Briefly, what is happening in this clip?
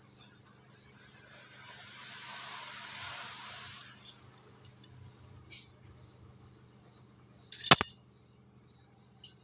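Crickets trilling steadily and high-pitched in the background.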